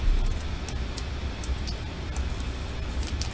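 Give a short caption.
Light, scattered clicks and taps of a trading card and a clear rigid plastic card holder being handled and fitted together, over a low steady hum.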